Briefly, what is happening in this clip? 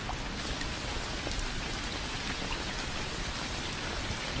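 Steady rain falling, an even hiss with many single drops ticking through it.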